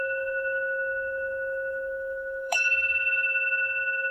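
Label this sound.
bell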